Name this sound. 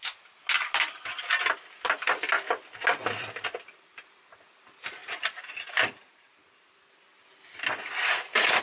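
brush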